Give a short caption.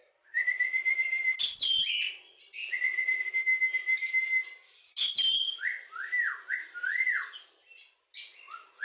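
Caged pet parrots whistling and screeching. Quick runs of short rising whistled notes and two long held whistles are broken by several sharp screeches.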